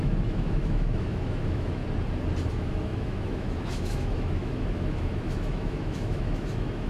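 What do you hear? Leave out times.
Cabin noise of a Boeing 777-300ER's GE90-115B engines at takeoff power.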